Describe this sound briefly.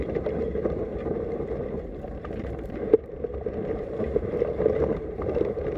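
Radon ZR Race 6.0 mountain bike riding through snow, heard from a camera mounted on the bike: a steady rolling rush of the knobbly front tyre in snow and the bike rattling, with a few sharp knocks.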